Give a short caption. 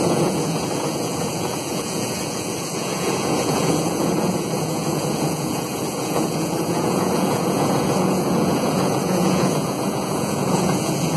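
Steady hiss of steam around the mechanical stoker's engine and drive shaft of a Beyer-Garratt steam locomotive.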